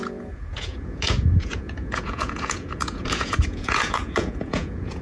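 A thin clear plastic cup and its snap-on lid being handled: quiet, irregular clicks and crackles of plastic as the lid is pressed onto the cup, with the sharpest clicks about one, four and five seconds in.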